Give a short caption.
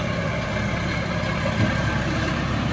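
Diesel engine of a John Deere tractor hauling two trailers loaded with sugarcane, running steadily as it approaches.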